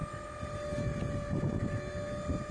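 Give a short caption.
Truck-mounted hydraulic knuckle-boom crane working while it lowers a concrete block. It makes a steady whine with the truck's engine running underneath.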